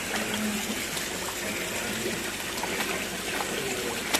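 Steady splashing, running water around a crowd of ornamental fish.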